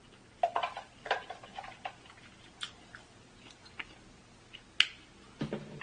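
A few soft, scattered clicks and taps of a serving spoon as diced tomato and green onion are spooned onto a dish of pasta, followed near the end by a short, fuller patch of scraping and shuffling.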